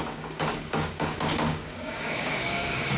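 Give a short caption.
OTIS Gen2 lift: a run of sharp clicks from the car's button press and the controller.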